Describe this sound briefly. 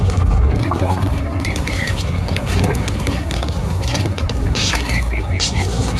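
Cygnets and goslings peeping: short high calls scattered throughout, over a steady low rumble.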